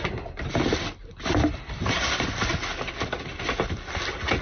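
Rustling and small knocks of a cardboard gift box and its paper wrapping being handled and opened, in an uneven run of crinkles and taps.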